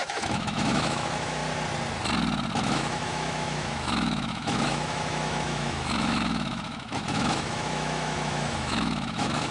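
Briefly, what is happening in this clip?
Troy-Bilt zero-turn mower engine running on fuel squirted into the carburetor throat, burning off water-contaminated fuel left in the carb bowl.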